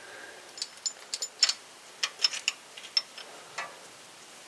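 Light metallic clicks and clinks, about a dozen scattered over a few seconds, some with a brief high ring: small steel valvetrain parts being handled and set on the rocker studs of a small-block Chevy cylinder head.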